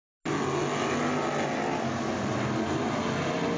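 After a silence of under a second, the 305 cubic-inch V8 engines of a pack of winged RaceSaver sprint cars start running at high revs through a dirt-track turn. The pitch wavers up and down as the drivers work the throttle.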